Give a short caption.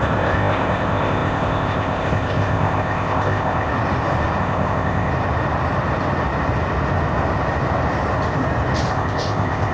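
MTR Mid-Life Refurbished Train, a Metro-Cammell electric multiple unit, running at speed, heard from inside the passenger car.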